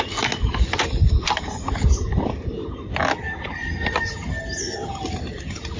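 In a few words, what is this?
toy gun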